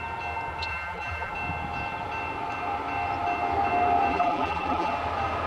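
Approaching diesel freight train's air horn held in one long, steady chord over a low rumble, slowly growing louder as the train draws near.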